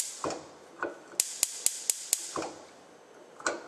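Gas range's spark igniter clicking, a quick run of about four sharp clicks a second in the middle, with a few duller knocks in between.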